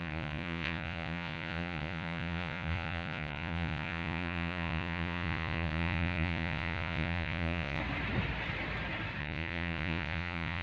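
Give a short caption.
A 4×4 jeep's engine running steadily, heard from inside the cab, with road noise from the rough dirt track.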